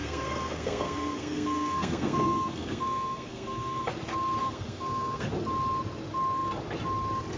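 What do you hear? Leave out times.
Tractor engine running under load while a silage trailer tips its load of wholecrop.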